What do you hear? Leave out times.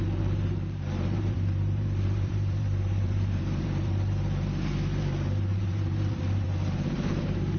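Boat engine running steadily under way: a loud, even drone with a constant low pitch, over a hiss of wind and water.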